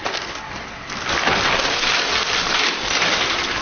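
Crinkly rustling and crunching of a bag of Goldfish crackers as a hand digs in and grabs a handful, swelling about a second in and easing off near the end.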